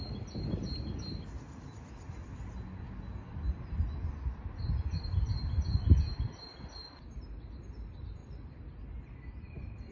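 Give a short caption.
Outdoor park ambience: small birds singing quick runs of repeated high chirps over a low rumble of background noise.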